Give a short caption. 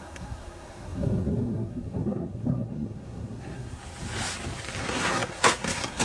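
A man talking indistinctly, buried under wind buffeting on the microphone, with frequent sharp gust pops and handling knocks.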